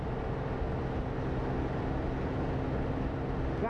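Steady drone of a motorbike engine holding a constant speed, mixed with wind rushing over a helmet-mounted microphone.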